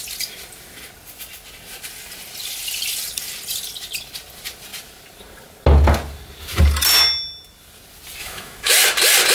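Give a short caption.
Cordless drill spinning a bent wire rod in a tub of water to stir salt in: a few short trigger blips.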